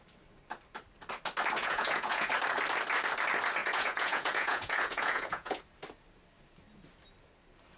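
Small audience applauding for about four seconds, starting about one and a half seconds in, with a few scattered single claps just before and after.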